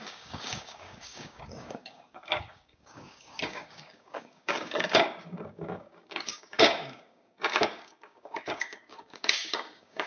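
Handling noises of a wooden vacuum-bag table top being folded up against a wall: a string of irregular knocks and scrapes, with plastic rustling, then the clink of a chain and hook as it is latched.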